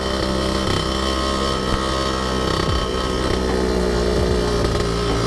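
A two-stroke scooter engine running steadily under way. The rider takes its lean ('kering') oil-pump setting for the cause of a seizure.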